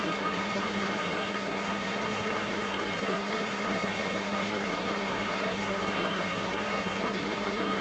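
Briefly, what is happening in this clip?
An engine running steadily at one constant speed, with no revving up or down.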